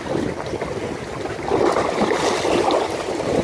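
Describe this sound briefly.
Sea waves washing and splashing against the rocks, with wind buffeting the microphone.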